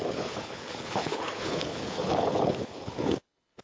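Chiropractic adjustment of the neck and upper back: rubbing and rustling of clothing against a clip-on microphone, with a few short cracks from the patient's joints, 'very crunchy'. The sound cuts out abruptly about three and a half seconds in.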